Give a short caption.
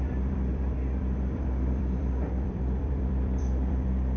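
Heavy machinery diesel engine running at a steady speed with a deep, droning hum.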